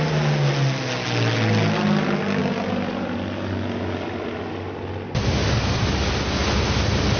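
Avro Lancaster's four Merlin V-12 engines droning in a low flyby, their pitch falling as the bomber passes overhead. About five seconds in, it cuts suddenly to a louder, steady rush of propeller-engine and wind noise.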